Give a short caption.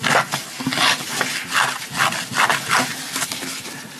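Handheld edge distressor scraping along the edge of a sheet of cardstock in a series of short, irregular strokes, roughing up and fraying the paper edge.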